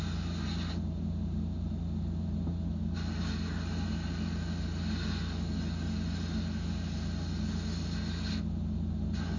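Abrasive blast cabinet in use on a small metal toy-truck part: the blast gun's hiss cuts off about a second in, comes back about three seconds in, and drops out briefly near the end. A steady low machine hum runs underneath.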